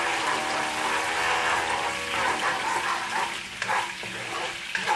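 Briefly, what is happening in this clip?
Hot caramelized sugar sizzling in a stainless-steel wok just after soy sauce and fish sauce have been added, stirred with a wooden spatula. A steady hiss.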